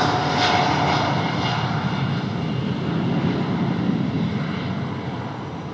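Boeing 787's twin jet engines running at power as the airliner rolls down the runway away from the listener, a steady rumble and hiss that slowly fades.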